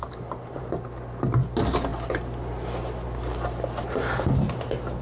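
Scattered small clicks and knocks of a vintage leather-covered folding camera being handled, fingers working at its catches and the body knocking lightly on a plastic table.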